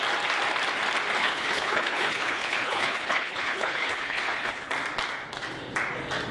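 Audience applauding, a dense patter of hand claps that thins out over the last couple of seconds into scattered single claps.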